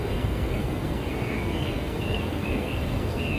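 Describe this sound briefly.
Several songbirds singing in a spring birch wood.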